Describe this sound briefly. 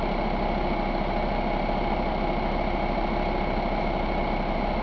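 2013 Cummins ISX15 inline-six diesel engine idling steadily, a low pulsing rumble with a steady whine over it.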